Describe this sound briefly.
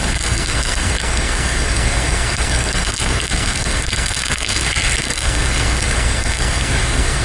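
Wind-driven blizzard snow ticking and crackling against the camera in short clusters, over a steady low rumble.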